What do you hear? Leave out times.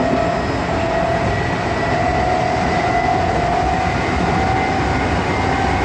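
Odakyu 8000 series electric train with field-chopper-controlled DC traction motors accelerating, heard from inside the car. The motor whine rises steadily in pitch over wheel and track running noise.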